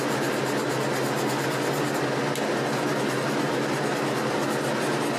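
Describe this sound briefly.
Dip pen nib scratching across paper in continuous looping strokes, over a steady hum and hiss.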